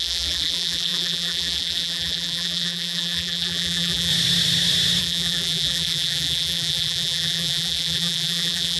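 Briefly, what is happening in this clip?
A chorus of insects droning steadily at one high pitch.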